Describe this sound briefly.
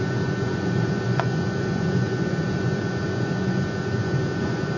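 Steady electrical hum with a constant hiss, with two faint clicks and a couple of faint high chirps over it.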